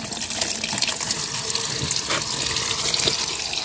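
Water from a tap running in a steady stream into a plastic tub, splashing onto muddy toy vehicles and the muddy water in the tub.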